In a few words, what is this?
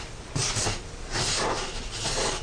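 dough mixing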